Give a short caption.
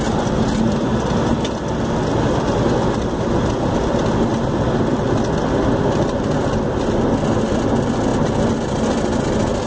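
Cessna 172's piston engine and propeller heard inside the cockpit, a steady drone with rushing air noise.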